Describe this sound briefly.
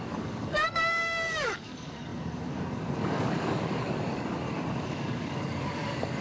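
A car driving past with a steady engine and road rumble.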